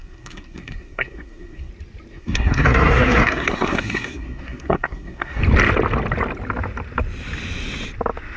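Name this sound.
diver bubbles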